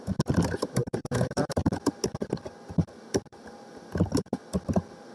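Typing on a computer keyboard: a run of irregular key clicks, starting about a third of half a second in.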